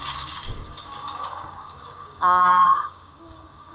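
A woman's voice: one short, held hesitation sound, an "uhh" at a steady pitch, a little past halfway. Faint breath noise on a headset microphone comes before it.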